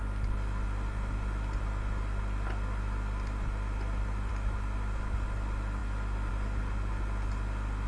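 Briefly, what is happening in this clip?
Steady low electrical hum with a faint hiss, unchanging throughout, with a few faint clicks.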